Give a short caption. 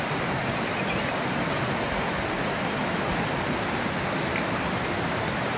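Steady forest ambience, an even rushing hiss.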